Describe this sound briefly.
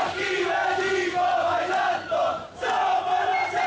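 A Shacshas dance troupe yelling together in unison.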